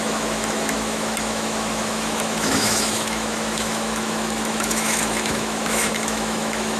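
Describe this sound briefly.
A strand of chair cane rustling and scratching in short pulls as it is drawn diagonally through a hand-woven cane seat. A steady hum runs underneath.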